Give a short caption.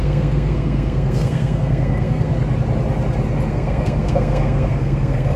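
Scania truck's diesel engine running steadily under a heavy 55-ton load, heard from inside the cab.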